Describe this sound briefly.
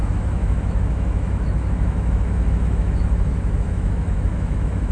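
Class 56 diesel locomotive's 16-cylinder Ruston-Paxman engine running with a steady low drone, with light hiss over it.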